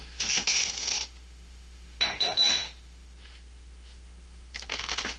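Hard sweets clattering and clinking as they are handled and dropped, in three short rattles; the middle one ends in a bright ring.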